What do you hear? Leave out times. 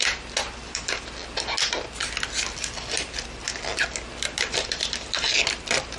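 Hard plastic of a Zuru 5 Surprise capsule ball and its clingy plastic wrapper being handled: a run of sharp clicks and taps.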